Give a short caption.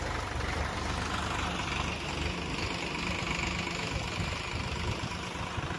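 JCB backhoe loader's diesel engine running steadily.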